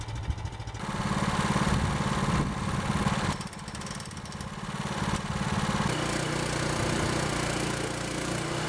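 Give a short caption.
The 15-horsepower petrol engine of a homemade band sawmill runs under load as the band blade cuts through a large log.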